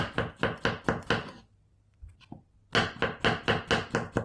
Soundscapes > Indoors
Echter Koch schneidet Champignons in feine Scheiben. A real chef cuts mushrooms into thin slices.
cuts, kitchen, slices, cuisine, mushrooms